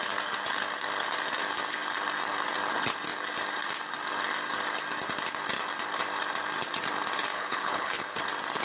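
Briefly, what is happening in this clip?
Shielded metal arc (stick) welding: a 4 mm covered electrode burning on the root pass of a flat groove weld at about 180 A, giving a steady crackle and sizzle.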